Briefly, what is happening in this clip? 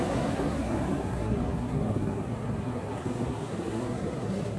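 Atlantic surf breaking and washing up a sandy beach.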